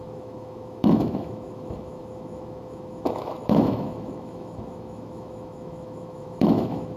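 Aerial fireworks shells exploding: three loud bangs about a second, nearly four seconds and six and a half seconds in, with a smaller bang just before the second, each trailing off in a short echo.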